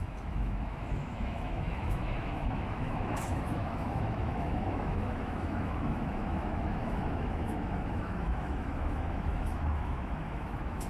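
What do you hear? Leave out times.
City street traffic noise: a steady hum of cars on the road.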